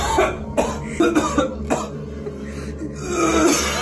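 A man coughing hard in a string of short, harsh coughs, choking on the burn of a super-hot chilli chip.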